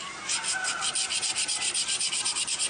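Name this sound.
ferro rod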